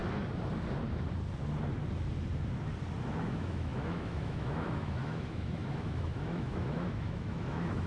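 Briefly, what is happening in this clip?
Jet ski engine running under way, its pitch rising and falling with the throttle, over the rush of water and spray off the hull.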